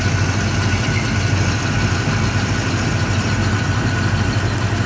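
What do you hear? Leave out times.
Metal lathe running while a 3/8-inch twist drill feeds into a spinning aluminium bar, drilling the lead hole.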